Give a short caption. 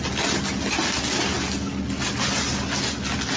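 Clear plastic wrapping being cut and pulled off a handbag, crinkling and rustling, with a few sharper crackles.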